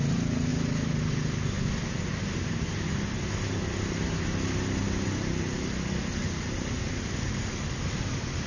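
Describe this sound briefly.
Ornamental fountain water splashing steadily: jets falling into a basin and thin streams spilling over a ledge into a pool.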